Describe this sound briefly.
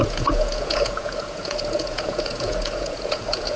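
Underwater handling noise heard through a speargun-mounted camera's housing as a diver handles a speared sea bass.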